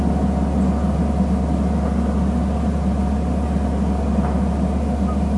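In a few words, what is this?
rumble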